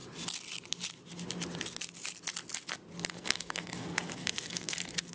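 Waxed paper of an old 1982 Fleer football card wax pack being torn open and crinkled by hand: a dense, irregular run of sharp crackles.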